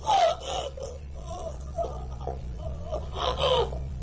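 A distressed person sobbing and gasping, with short falling wailing cries about a third of a second in and again near the end, over a steady low hum.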